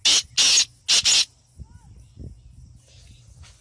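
Black francolin calling close up: three loud, harsh, hissy notes in quick succession in the first second and a half.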